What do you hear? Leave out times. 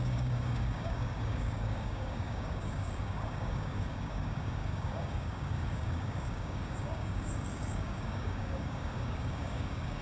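Steady road-traffic noise.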